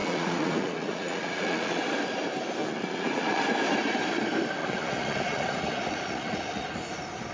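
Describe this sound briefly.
EP09 electric locomotive accelerating out of the station and passing close.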